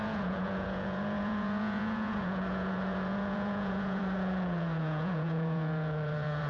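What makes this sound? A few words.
race car engine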